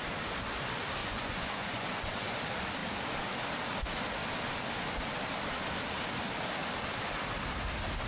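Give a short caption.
A fast rocky stream rushing over stones: a steady, even hiss of running water.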